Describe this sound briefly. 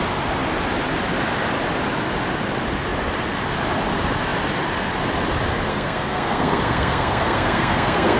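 Ocean surf breaking and washing up a sandy beach: a steady rush of waves, with wind on the microphone.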